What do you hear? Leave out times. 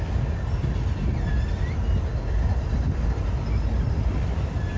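Double-stack intermodal freight train of container well cars rolling past: a steady low rumble of wheels on rail, with a few short rising high squeaks.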